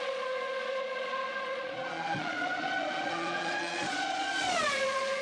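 Ferrari Formula 1 car engine running at very high revs on the straight. Its pitch climbs through the middle, then falls steeply about four and a half seconds in, at the loudest point, as the car passes close by.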